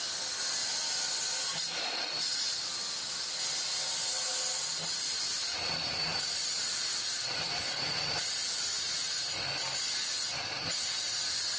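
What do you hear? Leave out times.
Handheld electric marble cutter cutting wet through a marble slab, with water from a hose fed onto the blade.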